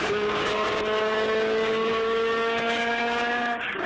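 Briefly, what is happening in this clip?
Open sports-prototype race car accelerating hard away, its engine note climbing through the gears.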